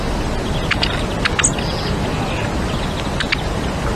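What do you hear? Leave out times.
Long-tailed tits pecking at seed in a wooden trough feeder: light, sharp taps, mostly in quick pairs, a few times over a faint steady background hiss.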